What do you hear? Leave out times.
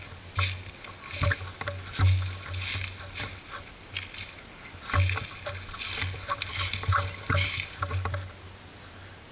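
Irregular low thumps and knocks with rustling, from the camera being moved and handled.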